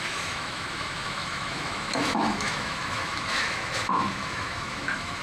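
Chicken feet adobo cooking in an aluminium pot with a steady sizzling hiss. A metal ladle stirs it, knocking against the pot in a quick double clank about two and a half seconds in and a louder single clank about four seconds in.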